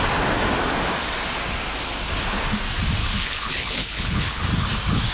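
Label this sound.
hose spray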